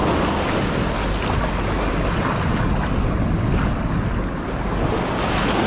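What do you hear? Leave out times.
Ocean surf washing in and breaking around a wading angler.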